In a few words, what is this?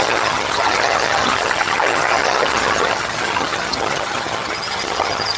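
stream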